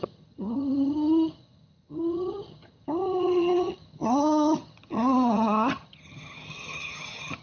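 Dog whining in a string of six drawn-out, howl-like calls, each half a second to a second long, the last one wavering in pitch: it is begging for its evening food.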